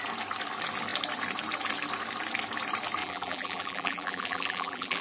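Fish and potato curry simmering in a wide pan, bubbling steadily with fine crackles.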